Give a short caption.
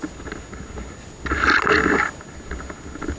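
Footsteps and rustling through dry leaf litter, with scattered small clicks and knocks.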